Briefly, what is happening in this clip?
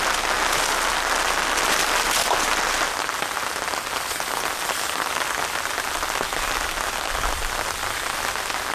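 Steady rain with scattered drips and a few sharp taps.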